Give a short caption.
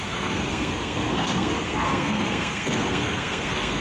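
Diesel cargo trucks, a Hino among them, driving off a ferry down its steel ramp: engines running and tyres rumbling over the steel deck, with a couple of sharp knocks.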